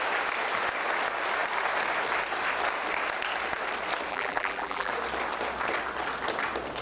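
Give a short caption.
Audience applauding steadily in a large room.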